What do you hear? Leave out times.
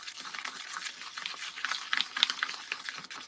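Small plastic spoon stirring cheese powder and water into a wet paste in a plastic bowl: quick, irregular wet scrapes and small clicks.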